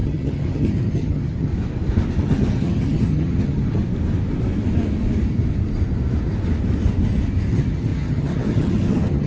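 Loaded freight gondola cars rolling past, steel wheels clacking over the rail joints over a steady low rumble.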